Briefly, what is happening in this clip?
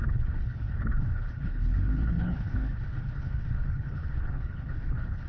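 ATV engine running at low speed while wading through deep floodwater, with water churning around the machine.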